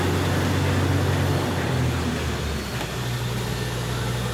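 A motor vehicle engine running close by, a steady low hum that shifts in tone about halfway through, over street traffic noise.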